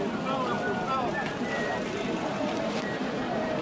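Crowd of mountain bikers at a start line talking, many voices overlapping in a steady chatter.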